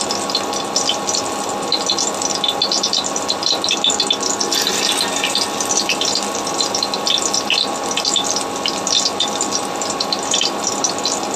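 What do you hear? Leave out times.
Portions of moringa-leaf and gram-flour pakora batter sizzling and crackling in hot refined oil in a non-stick frying pan, with a steady fine crackle that flares up a few times as fresh portions are dropped in. A steady low hum runs underneath.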